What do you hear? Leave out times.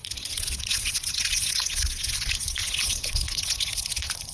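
Water beads poured into the cup of a hand-press juicer and squashed, with many small wet clicks and a few low thuds.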